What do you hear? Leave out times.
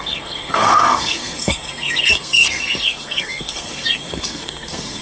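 Songbirds chirping and twittering in many short calls, over a faint steady high insect drone.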